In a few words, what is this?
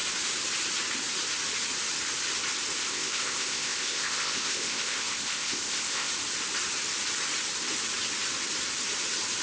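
waterfall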